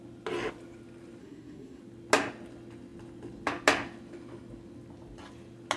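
Metal spoon clinking and scraping against a skillet while a simmering butter sauce is stirred: a few separate sharp clicks, two close together about three and a half seconds in, then a longer stretch of scraping near the end.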